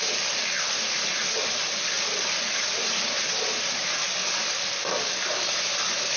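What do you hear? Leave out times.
Chopped tomatoes, onions and green chillies sizzling steadily in hot oil in a metal karahi while being stirred with a slotted metal spatula, which knocks sharply against the pan several times.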